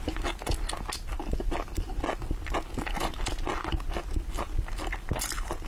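Close-miked wet chewing and lip-smacking of fatty braised pork belly: a run of irregular sticky clicks and smacks, the loudest about five and a half seconds in.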